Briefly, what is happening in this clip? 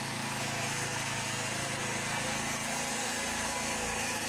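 Snowblower's small engine running steadily.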